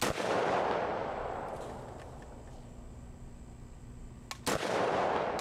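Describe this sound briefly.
Vepr AK-pattern semi-automatic rifle in 7.62x39 firing.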